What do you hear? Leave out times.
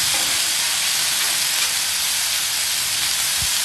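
Vegetable kabobs sizzling steadily in oil on a hot flat-top griddle.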